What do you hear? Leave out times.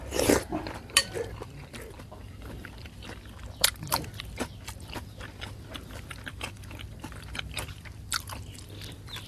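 A person eating raw pork blood soup with raw vegetables: wet chewing, slurping and lip-smacking in irregular smacks and clicks.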